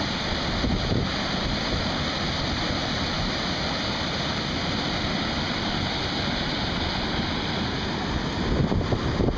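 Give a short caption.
Water rushing over a low concrete dam spillway and churning into the stream below, a steady noise of falling water, with wind buffeting the microphone.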